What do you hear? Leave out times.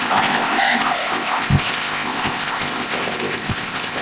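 Steady rain hiss, with faint distant shouts and calls scattered throughout.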